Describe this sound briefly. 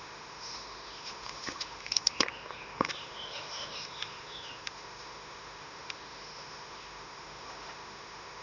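Outdoor ambience with a steady high insect drone.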